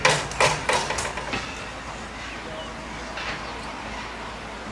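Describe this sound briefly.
BR Standard Class 4 2-6-0 steam locomotive No. 76084 pulling away.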